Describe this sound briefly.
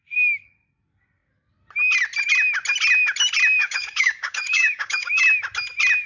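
Grey francolin calling.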